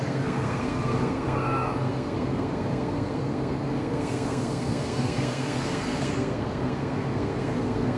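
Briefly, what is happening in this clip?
Hermle CNC milling machine running between cuts with a steady mechanical hum.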